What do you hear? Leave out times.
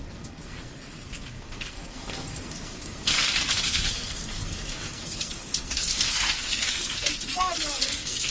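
Water falling from an overhead shower head and splashing on a person's head and body as he washes his hair, a crackling patter full of little drips.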